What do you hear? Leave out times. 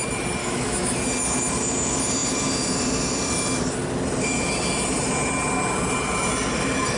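Bandsaw running and cutting a curved shape in a piece of plywood.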